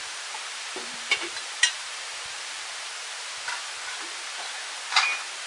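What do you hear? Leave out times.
About six short, sharp knocks at uneven intervals over a steady hiss.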